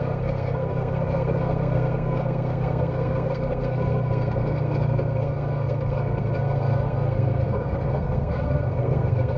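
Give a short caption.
Polaris RZR XP 1000 side-by-side's twin-cylinder engine running steadily while driving.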